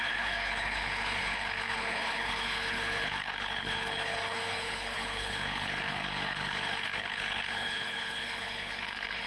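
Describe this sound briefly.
Maxi Joker radio-controlled model helicopter in flight: a steady whine of motor and rotor made of several held tones.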